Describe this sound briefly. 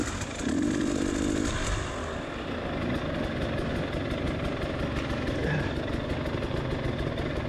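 Dirt bike engine running at low speed on a tight trail.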